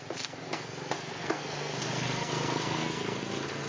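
A small engine running nearby, its steady hum growing louder to about three seconds in and then easing off. A few knife strikes tap on the wooden chopping board in the first second and a half.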